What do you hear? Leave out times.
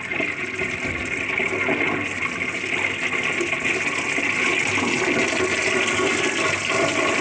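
Toilet flushing: water rushing and swirling through the bowl.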